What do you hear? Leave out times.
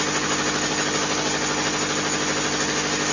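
The engine driving a small bandsaw sawmill runs at a steady, unchanging speed, a constant mechanical hum.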